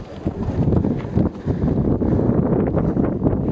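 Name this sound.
wind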